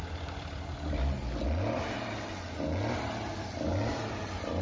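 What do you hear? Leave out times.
Off-road 4x4's engine revving up and down, trying to drive a vehicle that is dug into the mud and won't roll.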